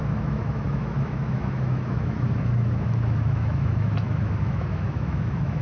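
Heavy diesel engines of a truck and a bus, with smaller vehicles, running in slow-moving traffic: a steady low rumble.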